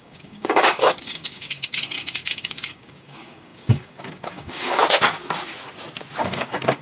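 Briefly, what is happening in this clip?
Cardboard packaging being torn open and rummaged through, with irregular rustles and tearing, and sharp clicks and knocks as small plastic wardrobe fittings are set down on the floor and pushed into the frame.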